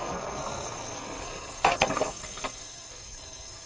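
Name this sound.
windshield impact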